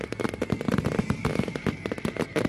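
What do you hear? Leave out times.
Fireworks display: a dense, unbroken run of crackling bursts and bangs, with a faint steady high whistle running under it.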